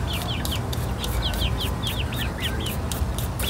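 Young chickens peeping: a dense, continuous run of short, high, falling chirps, several a second, as the flock pecks at food. Scattered sharp clicks sound through the peeping.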